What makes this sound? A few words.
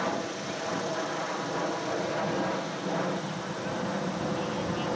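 engine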